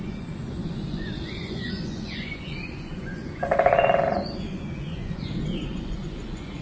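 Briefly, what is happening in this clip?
Small wild birds chirping and tweeting here and there over a steady low rumble.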